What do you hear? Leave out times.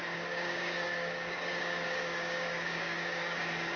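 OmniBlend high-speed blender running with soaked almonds and water, blending them into almond milk.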